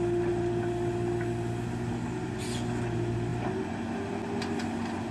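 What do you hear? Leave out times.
Case backhoe loader's diesel engine running steadily as it digs with the rear bucket, its note dipping and shifting now and then as the hydraulics take load. A few sharp knocks of the bucket and rocks are heard.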